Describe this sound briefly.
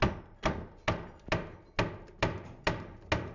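Rubber mallet tapping on the wooden frame of an antique display cabinet.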